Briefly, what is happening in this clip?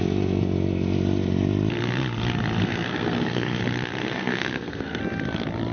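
Dirt bike engine revving hard as the rider splashes through a shallow river crossing, its pitch rising and falling with the throttle.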